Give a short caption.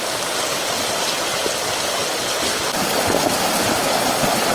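A shallow stream running over rocks.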